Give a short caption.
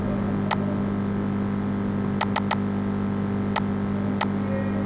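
Computer mouse clicking.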